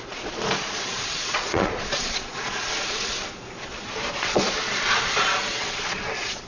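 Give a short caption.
A crumpled wipe rubbing and scrubbing across the bottom of a wooden kitchen drawer.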